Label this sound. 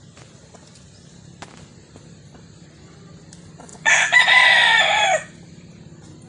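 rooster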